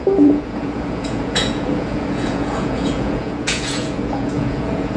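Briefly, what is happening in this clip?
A cooking utensil clinking and scraping against a stainless steel pot as it is stirred: a few sharp clinks and one short scrape over a steady background hum.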